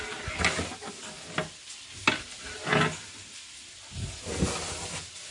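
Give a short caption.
A cloth wiping the shelves of a laminated kitchen cabinet while plastic containers inside are handled and set down: irregular knocks, clatters and rubbing, with a faint steady hiss underneath.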